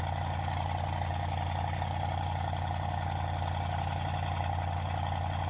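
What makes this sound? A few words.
car engine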